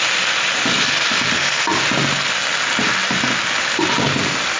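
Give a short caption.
Chopped green fern sizzling as it is stir-fried in an aluminium wok.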